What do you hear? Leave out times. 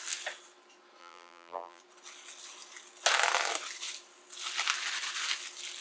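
Bubble wrap and cardboard packing rustling and crinkling in irregular bursts as a bubble-wrapped computer is handled and unwrapped.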